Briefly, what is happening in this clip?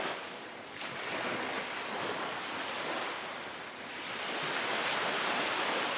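Small waves breaking and washing up a sandy beach.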